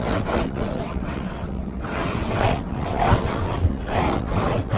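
Hands kneading and pressing slime mixed with dry snow powder: faint rubbing swishes, about one a second.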